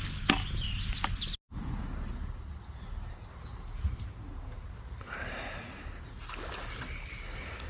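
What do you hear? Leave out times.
Water splashing as a hooked trout is played at the surface and drawn into a landing net, over a steady low rumble, with a few sharp clicks.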